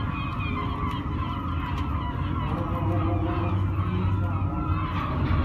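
A large flock of waterbirds calling together: many short calls overlapping without a pause, over a steady low rumble.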